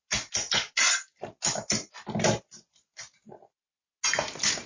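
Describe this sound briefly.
Metal fork mashing avocado in a stainless steel bowl: quick, irregular clicks and scrapes of the tines against the bowl.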